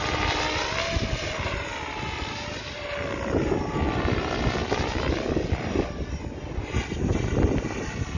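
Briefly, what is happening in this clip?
PSG Dynamics Seven electric RC helicopter (X-Nova motor on 12S, 715 mm Azure blades) flying aerobatics: rotor noise with a steady motor whine, swelling and fading and sweeping in tone as it manoeuvres and passes.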